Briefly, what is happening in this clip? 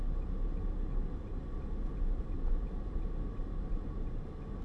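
Steady low rumble of a car's tyres and engine while driving, heard from inside the cabin.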